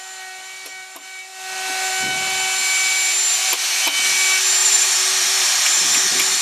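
A handheld power tool cutting notches into a new pressure-treated timber sill. Its motor runs with a steady whine, then about one and a half seconds in it bites into the wood and cuts steadily, louder.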